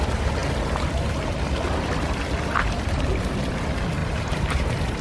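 Steady rush of water flowing in an irrigation stream.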